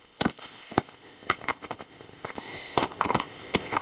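Scattered short plastic clicks and taps as the bellows pump's hose connector is taken off a Savage Gear Highrider inflatable kayak's air valve and the valve is closed.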